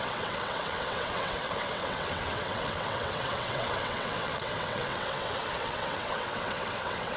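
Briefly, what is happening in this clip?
Muddy floodwater rushing down a river in spate after heavy rain: a steady, even rush of water, with a low hum underneath at times. The sound drops away briefly a few times.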